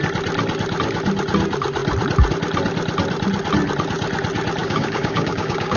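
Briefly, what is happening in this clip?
Small motor driving a miniature roller-type sugarcane crusher, a steady, rapid mechanical clatter as the rollers crush the stalks.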